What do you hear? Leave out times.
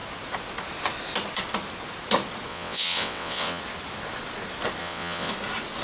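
Ratchet wrench being worked under a truck's hood in short strokes, with scattered sharp clicks and knocks of metal tools and parts.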